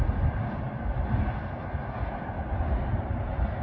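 Steady rumble of a freight train's double-stack container cars rolling past on the rails.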